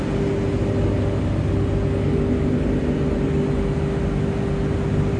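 Steady machinery hum of the running S3-900 freon (R22) refrigeration compressors and their electric motors, with a few constant low tones held unchanged throughout.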